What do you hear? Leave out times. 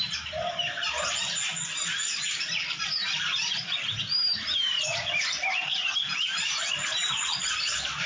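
Many small cage birds in a mixed aviary chirping and twittering over one another.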